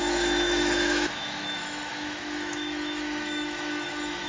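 Edge banding machine running idle just after its hot-air blower, feed and trimming cutter motors have been switched on: a steady motor hum with a high whine. A louder hiss on top falls away about a second in.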